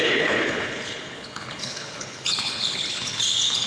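Basketball dribbled on a hardwood gym floor during live play, with high-pitched sneaker squeaks on the court from a little past halfway.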